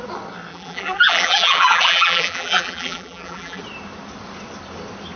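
Wolf pups fighting over a deer head, with a loud burst of growling and snarling about half a second in that lasts about two seconds.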